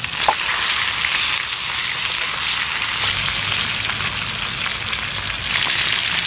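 Tilapia frying in hot cooking oil in a pan, sizzling with a steady, bright hiss.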